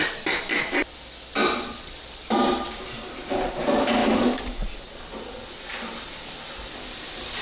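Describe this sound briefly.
Dishes and cutlery clattering at a kitchen sink as they are washed.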